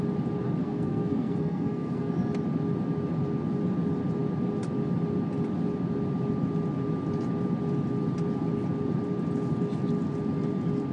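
Steady cabin noise of an easyJet Airbus A320 in flight: jet engines and rushing airflow as a constant drone, with a few steady whining tones over it.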